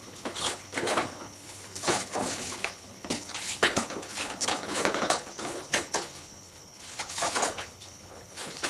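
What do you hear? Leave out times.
Irregular knocks, clunks and rattles of objects being handled and set down, with shuffling footsteps, over a faint steady electrical hum.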